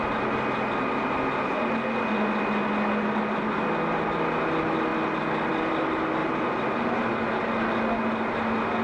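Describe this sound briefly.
Truck engine and hydraulics running steadily while a Landoll tilt-bed trailer lowers a shipping container, with a faint high whine and held tones that shift in pitch now and then.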